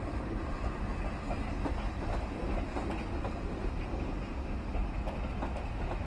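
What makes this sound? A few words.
steam train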